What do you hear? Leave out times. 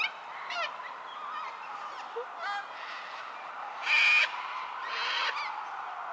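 Sulphur-crested cockatoos calling.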